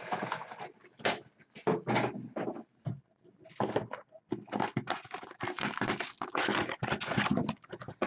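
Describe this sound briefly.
Wrapping being torn off a sealed box of 2016 Bowman's Best baseball cards and crinkled, in irregular bursts of tearing and rustling with short pauses.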